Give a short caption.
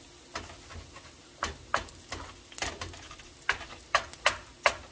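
Slotted wooden spatula stirring and scraping fried rice and scrambled egg around a hot pan, with a light sizzle underneath.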